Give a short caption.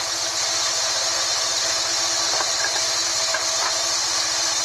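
Large sawmill band saw running steadily and cutting lengthwise through a mahogany log, with a continuous high-pitched saw noise as the blade passes through the wood.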